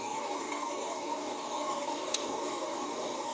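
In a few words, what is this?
electric motor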